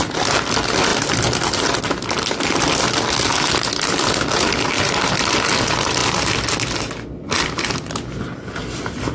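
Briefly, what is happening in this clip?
Plastic packaging of a pair of rubber cleaning gloves crinkled and crumpled in the hands, continuously and loudly.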